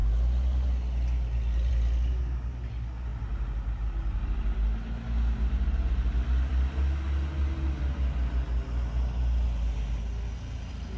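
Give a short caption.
Heavy diesel engine of construction machinery running with a deep rumble, its pitch rising and falling as it revs and eases off.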